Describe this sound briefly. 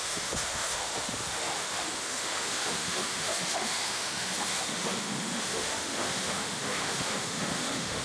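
High-pressure wand of a self-service car wash spraying water onto a car's wheel and bodywork.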